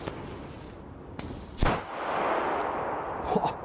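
A Zena Match Cracker, a small friction-head black-powder firecracker (1.2 g, F2 class), goes off with a single sharp bang a little under two seconds in. The bang is extremely loud for its size and is followed by about a second of echo dying away.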